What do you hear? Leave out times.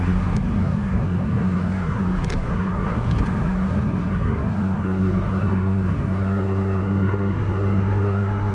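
Vehicle engine droning at a steady road speed with tyre and road noise, heard from inside the cabin.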